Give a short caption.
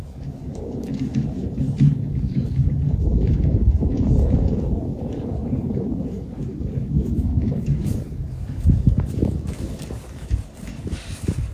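Large dogs play-fighting.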